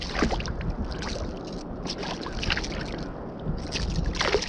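Water sloshing and splashing beside a kayak as a small hooked snook thrashes at the surface, with several short splashes, the strongest near the end.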